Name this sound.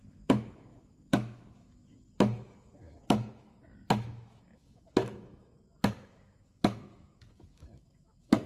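tool strikes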